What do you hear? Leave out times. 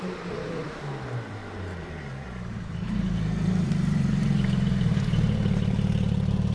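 Porsche 718 Spyder's 4.0-litre naturally aspirated flat-six through a Tubi Style catback exhaust.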